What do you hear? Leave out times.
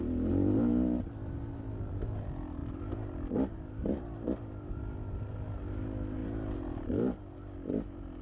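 Beta Xtrainer two-stroke dirt bike engine running under a rider on a trail, revving up and down with repeated throttle blips and easing off.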